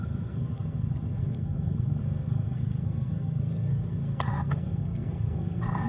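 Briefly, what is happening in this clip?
Steady low outdoor background rumble with a few short, sharp clicks.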